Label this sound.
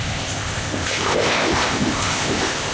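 waves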